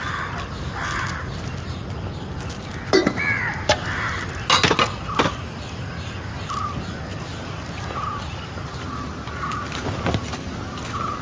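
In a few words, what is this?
bird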